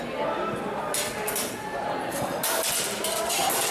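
Steel rapier and dagger blades clinking and scraping against each other in a fencing exchange, in bunches about a second in and again through the last second and a half, over a murmur of voices in a large hall.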